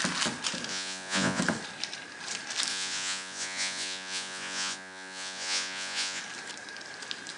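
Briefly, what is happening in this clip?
Disposable plastic gloves crinkling and dried seaweed sheets rustling as hands spread rice and lay fillings on laver for mini gimbap.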